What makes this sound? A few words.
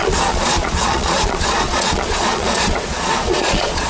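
hand rubbing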